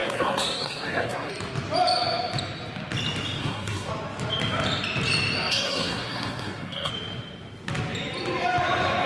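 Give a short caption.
Basketball game play in a gym.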